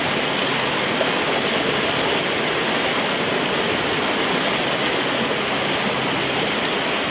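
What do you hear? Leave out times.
Water rushing steadily through a culvert pipe, heard from inside it: floodwater held back by a beaver dam draining as the dam is cleared out.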